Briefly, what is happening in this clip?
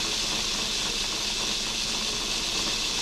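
Myford ML7 metal lathe running under power while a turning tool cuts an aluminium blank for a pulley: a steady, even hiss of the cut over the machine's running hum.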